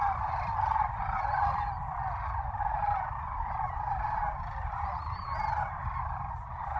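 A flock of sandhill cranes calling in flight, many rolling bugle calls overlapping into a continuous chorus.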